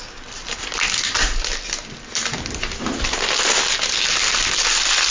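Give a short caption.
Foil trading-card pack wrappers being torn open and crinkled by hand, in repeated bursts of rustling and crackling.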